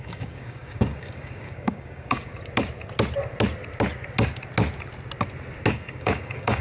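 Repeated sharp strikes of a baton on the spine of a forged 80CrV2 steel knife, driving the blade down into an upright oak log. A few light taps come first, then steady hard blows about two to three a second from a little over two seconds in.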